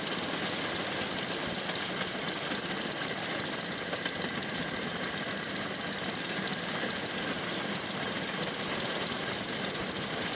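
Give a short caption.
The engine of a motorised railway track car (jigger) running steadily as it travels along the line, mixed with the sound of its steel wheels rolling on the rails.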